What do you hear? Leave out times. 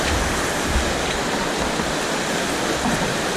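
Whitewater rapid rushing steadily around a kayak.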